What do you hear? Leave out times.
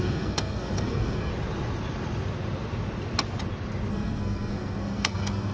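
Steady road traffic noise with a few sharp clicks.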